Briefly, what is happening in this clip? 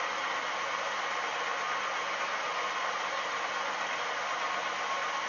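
Bridgeport milling machine spindle running steadily with a pointed centre in it, a steady motor hum and whine.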